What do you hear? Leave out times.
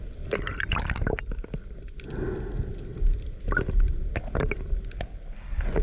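Sea water sloshing and gurgling around a camera moving at and just below the surface while swimming, with irregular splashes and knocks and a low rumble.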